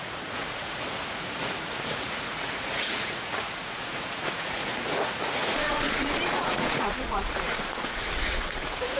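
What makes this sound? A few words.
stream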